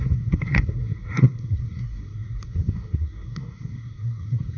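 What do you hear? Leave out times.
Muffled sound of a camera held underwater while snorkelling.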